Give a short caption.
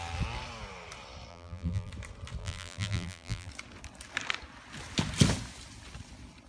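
Chainsaw running in several stretches, revving up and holding at high revs as it cuts. Between the cuts come a few loud, sharp cracks and crashes: a felled tree's trunk breaking and coming down.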